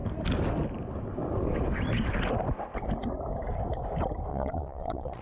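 Water rushing and splashing around a camera as it comes down an inflatable water slide and goes under the water, with muffled gurgling and several sudden splashes.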